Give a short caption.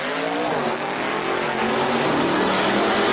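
1968 Pontiac GTO drag car's engine running loud as the car rolls forward.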